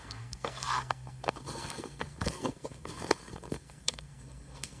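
Irregular rustling and crackling with sharp clicks close to the microphone, the sound of something being handled, over a low steady hum.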